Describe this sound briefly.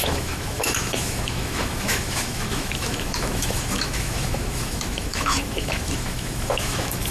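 A person eating hot rice soup with a spoon: quiet chewing and mouth sounds.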